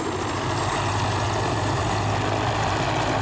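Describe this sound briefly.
Mi-8 helicopter's twin turboshaft engines and main rotor running loud and steady at take-off power as it lifts off and climbs away.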